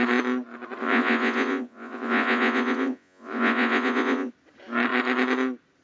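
American bullfrog giving its jug-o-rum call: a steady series of deep notes about a second long, separated by short gaps.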